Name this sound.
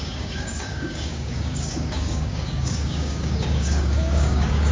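birds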